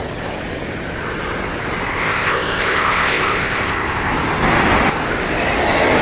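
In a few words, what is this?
ocean waves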